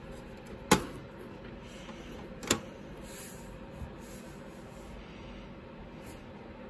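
Plastic rear doors of a Bruder toy UPS truck snapping shut by hand: two sharp clicks about two seconds apart, the first the louder, then a faint tick a little later.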